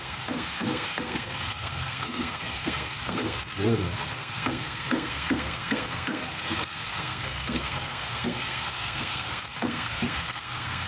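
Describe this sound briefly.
Thick shrimp paste (bagoong) sizzling and bubbling in a metal wok, with a metal fork scraping the pan in repeated stirring strokes as the paste is sautéed down.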